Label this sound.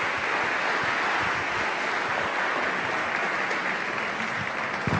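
applause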